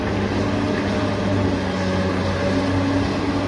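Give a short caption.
Remote-control toy excavator's electric motors and gears whirring with a steady hum while the arm works, with a few clicks and rattles of rocks dropping against the plastic dump bed.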